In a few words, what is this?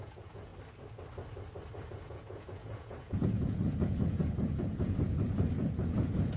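rumble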